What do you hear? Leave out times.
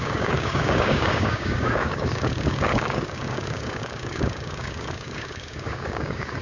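Wind buffeting the microphone over rumbling road and engine noise from a vehicle moving along at speed, with a few brief knocks.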